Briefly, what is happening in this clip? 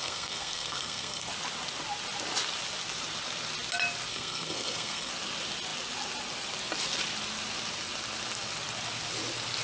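Diced chicken sizzling on a hot griddle while a metal spatula scrapes and taps across the cooking surface, turning the meat and scooping it off. The meat is nearly done, golden on all sides.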